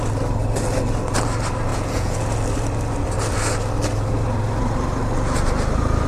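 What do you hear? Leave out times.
Motorcycle engine running steadily as the bike is ridden at low speed, heard from the rider's position, with a few short knocks along the way.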